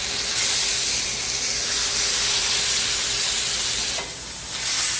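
Beef tenderloin searing in safflower oil in a very hot cast-iron skillet: a steady sizzle that eases briefly about four seconds in.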